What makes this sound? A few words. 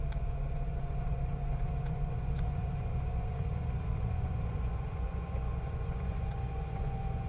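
boat engine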